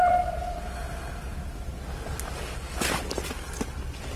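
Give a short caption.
A pack of rabbit hounds baying in full cry while running a rabbit, with long drawn-out calls overlapping one another.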